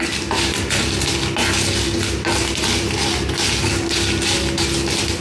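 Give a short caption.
Wooden spatula stirring and scraping whole spices and curry leaves as they dry-roast in a clay pot.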